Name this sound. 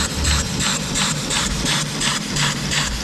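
steam engine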